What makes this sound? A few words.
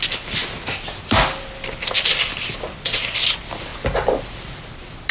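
paper cards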